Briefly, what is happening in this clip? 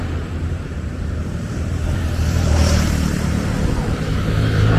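Road traffic: motor vehicle engines running close by.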